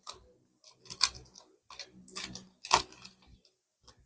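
Trading cards being handled and flicked through: irregular soft clicks and rustles of card stock sliding against card stock.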